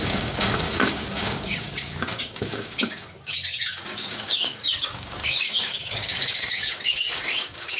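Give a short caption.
Java sparrows in an aviary fluttering and flapping their wings, with short high chirps and rustling.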